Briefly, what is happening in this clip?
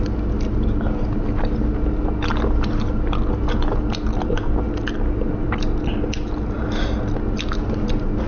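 Close-miked eating: chewing, biting and wet mouth sounds as spicy snails in chili oil are picked apart by hand and eaten, with many sharp clicks all through. A steady low hum sits underneath.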